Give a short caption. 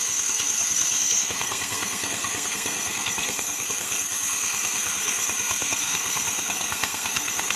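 Engine-driven band sawmill running.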